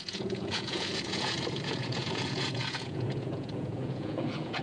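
Continuous crackly rustling and handling noise close to the microphone as a person shifts in a car seat and reaches back for the seat belt, with one sharp click near the end.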